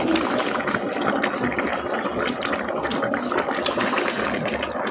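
Hotpot broth boiling at the table: a steady bubbling hiss with scattered small clicks and pops.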